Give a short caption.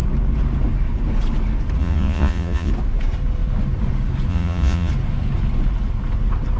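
Car driving slowly over a rough, patched road: a steady low rumble of engine and tyres.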